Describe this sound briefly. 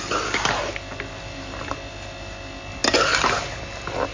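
Perforated metal ladle stirring a thick, sugared mixture of lentils and nuts in a large aluminium pot.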